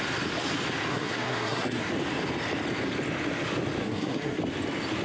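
Steady outdoor noise of wind on the microphone over a dull rumble like distant traffic. About four and a half seconds in it grows louder and rougher.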